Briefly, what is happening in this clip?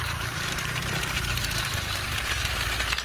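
Battery-powered toy trains, a Thomas & Friends Harvey engine and an Executive Train set, running on plastic track: a steady whir of their small electric motors and wheels with a low buzz.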